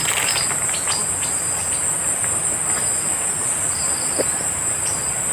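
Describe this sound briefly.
Forest insects, crickets or cicadas, buzzing steadily at a high pitch.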